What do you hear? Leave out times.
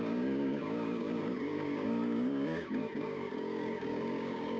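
2001 Honda CR250R's 250 cc single-cylinder two-stroke engine revving under way, its pitch rising and falling with the throttle.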